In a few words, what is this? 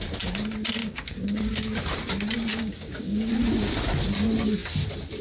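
pigeon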